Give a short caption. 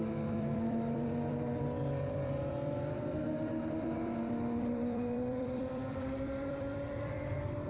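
Several 2022 Formula 1 cars' 1.6-litre V6 turbo-hybrid engines running at once on the circuit, their overlapping engine notes rising and falling as they change speed and gear.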